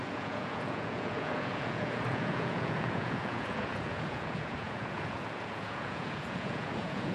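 Steady outdoor background noise: an even low rumble and hiss, with wind on the microphone and no distinct event.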